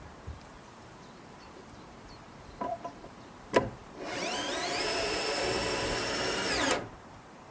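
Cordless drill driving a screw into a wooden plank. There is a sharp knock about three and a half seconds in, then the motor whines up to speed, runs steadily for about two and a half seconds and stops abruptly.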